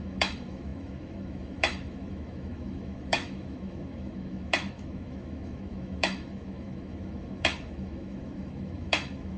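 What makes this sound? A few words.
metronome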